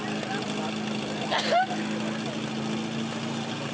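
Portable fire pump's small engine idling steadily on its platform, a constant hum, with a voice calling out briefly about one and a half seconds in.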